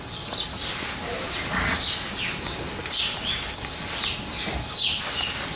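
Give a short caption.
Small birds chirping.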